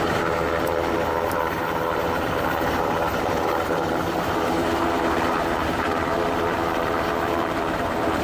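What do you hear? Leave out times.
UH-60 Black Hawk helicopters flying low overhead: a loud, steady rotor beat with the turbines' whine over it, from two helicopters at once.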